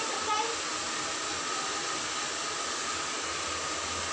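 Handheld hair dryer blowing on wet hair: a steady rush of air with a faint constant whine.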